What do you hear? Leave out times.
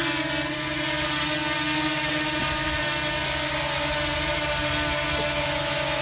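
Small folding quadcopter drone hovering low.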